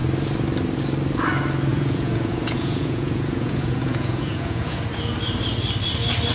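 Insects chirping in a fast, even pulse under a low steady hum. A bird calls in a rapid string of notes near the end.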